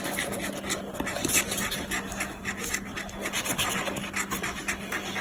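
A coin scratching the scratch-off coating from a paper lottery ticket: faint, quick, irregular rasping strokes. A faint steady hum runs underneath.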